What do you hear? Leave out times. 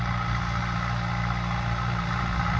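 John Deere tractor's diesel engine running steadily under load while pulling a mounted seed drill over tilled soil.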